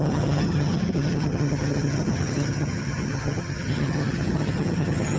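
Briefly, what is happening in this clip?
Wind rushing over the microphone together with the road and engine noise of a car driving along, heard at its side window.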